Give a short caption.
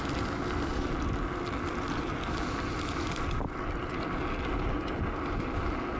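Wind rushing over the microphone of a moving bicycle, with steady tyre and road noise from riding along a paved road.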